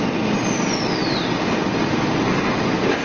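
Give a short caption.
Makino A51NX horizontal machining centre milling the slots of a Picatinny rail on a firearm receiver.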